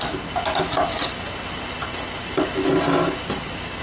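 Light clicks and taps of rubber bands and fingers on the clear plastic pegs of a Rainbow Loom as bands are stretched over them, a few sharp ticks in the first second or so, then softer handling noise.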